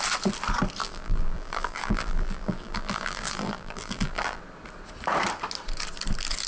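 Unboxing a shrink-wrapped trading-card box by hand: plastic wrap crinkling, cardboard and a foil card pack being handled, with scattered taps and rustles. The loudest rustle comes about five seconds in.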